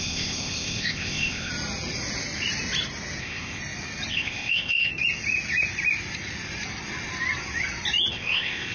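Cockatiels chirping: short rising chirps, with a quick run of about eight in the middle and a few more near the end, over a steady hiss.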